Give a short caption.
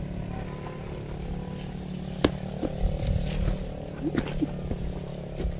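Footsteps and scattered knocks and rustles of someone walking a dirt path through brush, over a steady high-pitched insect drone.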